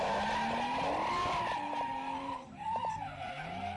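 Drift car sliding sideways through a corner, its tyres squealing and its engine revving high. About two and a half seconds in, the engine drops off briefly, its note falling, then revs up again with a fresh squeal before the sound fades as the car moves away.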